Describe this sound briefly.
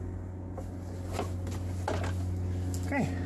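Scattered sharp clicks and taps of hand tools and metal parts in a car's engine bay as a bolt is worked on, over a steady low hum.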